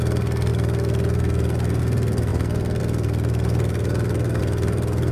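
Engine of a small outrigger boat running steadily underway, an even, unbroken drone.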